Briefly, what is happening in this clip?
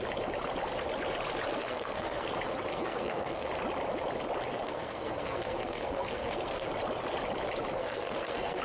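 Steady, fairly faint bath water trickling and lapping, an even sound with no pauses.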